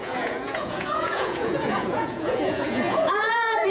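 Crowd chatter, many voices talking at once in a large hall. Near the end, one woman's voice starts singing held notes into a microphone over it.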